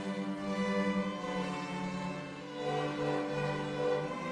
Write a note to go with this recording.
Tag der offenen Tür, 5.12.2009: Streicher AG